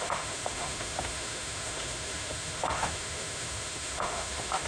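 A kitchen knife cutting through small potatoes and knocking sharply on a wooden cutting board a few times, the strongest three spread out over the seconds, over a steady sizzle of beef browning in a pot.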